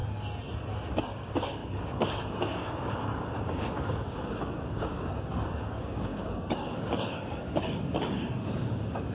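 Double-stack intermodal well cars rolling past: a steady rumble of steel wheels on rail, broken by irregular sharp clacks.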